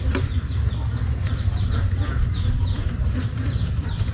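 Birds chirping over and over in short, falling calls over a steady low rumble of wind on the microphone, with a couple of sharp taps, the loudest one just after the start.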